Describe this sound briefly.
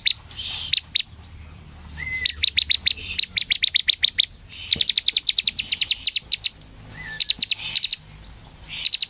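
Bar-winged prinia (ciblek) singing energetically.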